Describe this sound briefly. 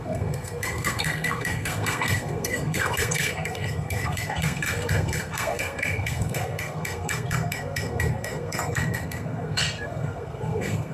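Metal spoon stirring a wet pancake mixture in a ceramic bowl, faintly clinking against the bowl's side. A few scattered taps come first.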